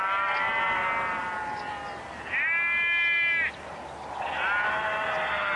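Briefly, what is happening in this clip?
A flock of sheep with lambs bleating over and over, quavering calls that often overlap.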